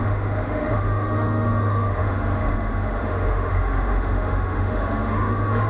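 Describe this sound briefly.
Kawasaki Z800's inline-four engine heard from on board while lapping a track. The revs climb and fall again and again as the bike accelerates out of corners and slows into them.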